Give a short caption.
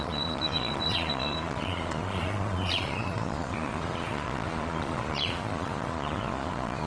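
Small songbirds calling.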